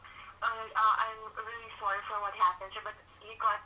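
A customer service agent speaking over the telephone line, a thin, phone-quality voice in several short phrases.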